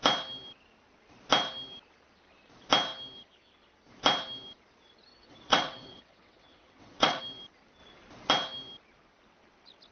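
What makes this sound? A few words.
sword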